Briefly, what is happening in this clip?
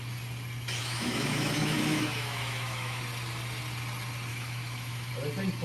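Handheld power grinder shaping a Mustang's rear bumper around the exhaust tip.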